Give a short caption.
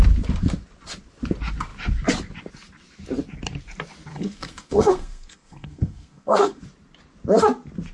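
Four-week-old Irish Setter puppies scuffling and bumping about, with low thumps.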